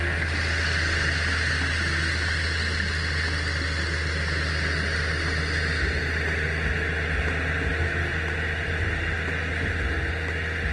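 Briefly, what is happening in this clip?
Tracked tractor's diesel engine running steadily as it works a flooded, muddy paddy field.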